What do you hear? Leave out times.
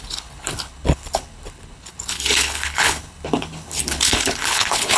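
Sticky slime full of small beads being peeled from a plastic tub and kneaded by hand, making irregular crackles and crunches.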